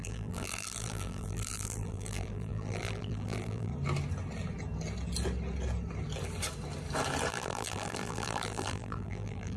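Close-up crunching and chewing of a crispy fried chicken-intestine snack, in short crackly bursts about a second in and again for a couple of seconds near the end.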